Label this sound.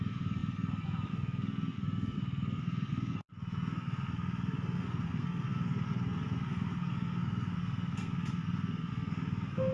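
engine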